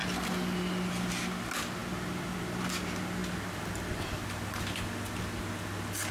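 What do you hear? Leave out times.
Tools and a box being handled on a table.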